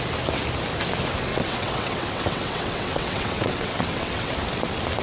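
Mountain stream rushing over rocks in a steady hiss, with irregular bright water plinks and splashes that come more often in the second half.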